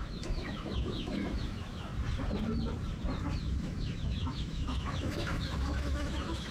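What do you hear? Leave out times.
Chickens clucking and cheeping, many short falling chirps overlapping, over a steady low rumble.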